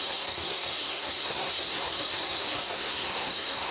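Electric hand mixer running, its twin beaters whipping cream in a glass bowl as melted gelatin is beaten in, with a steady high whine over the motor noise. The sound drops out for a moment near the end, then carries on.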